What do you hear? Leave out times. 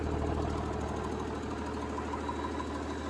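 Paccar PX-9 inline-six diesel engine running steadily while being test-run on a stand.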